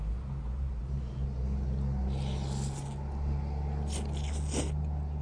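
A motor vehicle engine running close by as a steady low drone, over which a person slurps and sucks in rice noodles twice, about two and a half seconds in and again a second and a half later.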